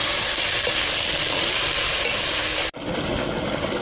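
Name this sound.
frying meat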